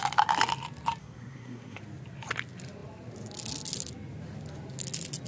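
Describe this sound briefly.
A plastic Mentos gum bottle being opened and its sugar-coated gum pellets handled.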